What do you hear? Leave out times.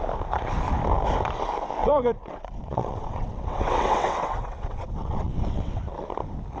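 Hockey skate blades scraping and carving across outdoor rink ice in an irregular stream of strides and stops, with wind rumbling on the camera's microphone.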